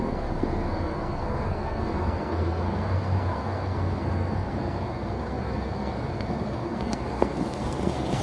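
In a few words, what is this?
traffic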